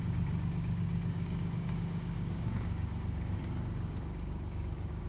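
Small wooden fishing boat's engine idling, a steady low running sound that eases slightly in the second half.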